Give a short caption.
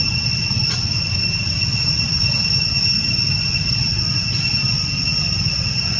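Steady low rumble with a constant high-pitched whine over it, unchanging throughout.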